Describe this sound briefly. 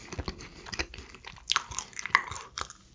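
Close-miked chewing and biting of sweet cream-filled bread: a steady run of irregular small mouth clicks and smacks.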